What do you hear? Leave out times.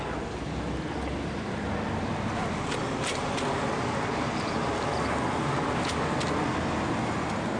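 Street traffic.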